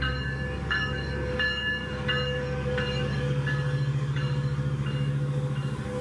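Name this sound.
train bell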